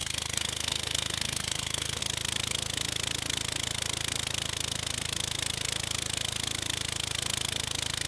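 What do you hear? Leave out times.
Seven-cylinder Gnome rotary aero engine hand-started by swinging its wooden propeller.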